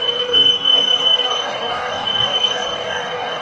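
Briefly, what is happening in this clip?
Freight train's empty container flat wagons rolling past, their steel wheels squealing with steady high-pitched tones over the running noise.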